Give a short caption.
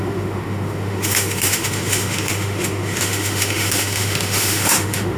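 Black pleated paper candy cups in a box of See's chocolates crinkling and crackling as fingers work a chocolate loose and lift it out.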